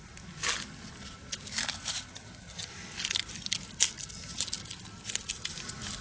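Dry birch bark crinkling and crackling in the hands as rolled strips are worked into the split top of a stick for a torch head, a run of irregular small crackles and snaps.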